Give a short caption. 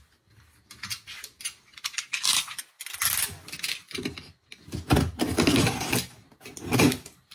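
Small plastic fan humidifier and its packaging being handled: irregular clicks, knocks and rustles, with brief pauses.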